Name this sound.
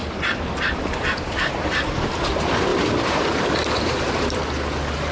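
animal call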